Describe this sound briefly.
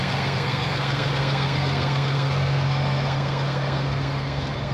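Tractor-trailer's diesel engine idling close by, a loud, steady low hum over street noise. It grows somewhat quieter a little past the three-quarter mark.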